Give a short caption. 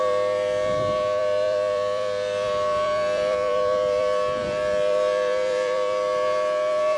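Federal Signal Thunderbolt 1000T single-phase civil defense siren sounding a steady tone in a scheduled siren test.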